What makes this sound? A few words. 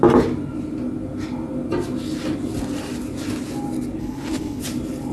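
packing material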